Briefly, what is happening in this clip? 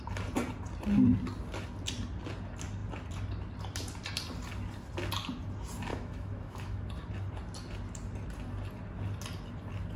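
Close-up chewing and crunching of crispy fried pork (crispy pata and lechon kawali), a string of short crisp crunches scattered irregularly.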